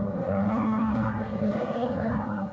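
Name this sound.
large mammal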